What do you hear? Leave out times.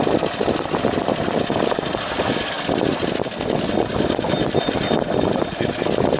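Boat's outboard motor running, a steady rumble with many small irregular knocks.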